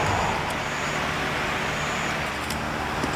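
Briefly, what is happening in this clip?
A steady low mechanical hum under a broad rushing noise.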